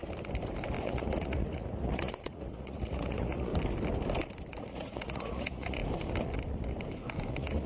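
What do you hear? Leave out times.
Orbea Rallon mountain bike running fast downhill on a rough dirt and rock trail: tyres rumbling and crunching over leaves and stones, with constant clatter and rattling from the bike over the bumps.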